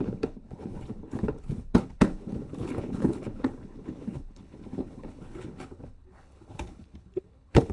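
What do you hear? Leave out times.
A cardboard shipping case being opened and unpacked: tearing and crinkling of tape and cardboard.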